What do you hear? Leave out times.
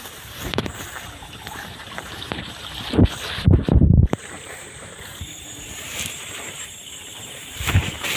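Footsteps and rustling through a wet rice field.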